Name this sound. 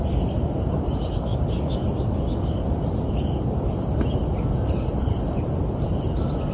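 bird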